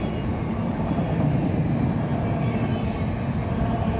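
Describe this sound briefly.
Freight train of autorack cars rolling past at close range: a loud, steady rumble and rattle of steel wheels on the rails.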